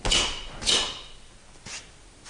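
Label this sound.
uniform snap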